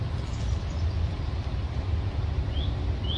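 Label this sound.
songbird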